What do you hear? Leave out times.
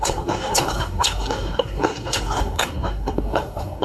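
Close-up eating sounds: chewing and biting into crunchy food, a quick irregular run of sharp crunches and mouth clicks.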